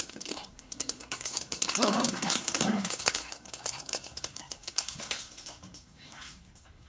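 Toy poodle's claws clicking and scrabbling on a hard wooden floor, with a short dog vocal sound about one and a half seconds in, the loudest part.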